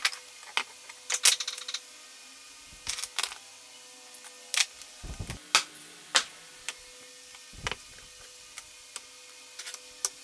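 Irregular clicks and knocks of aluminium linear-bearing blocks and steel rods being handled and set down on a wooden workbench as the parts are fitted together, over a faint steady hum.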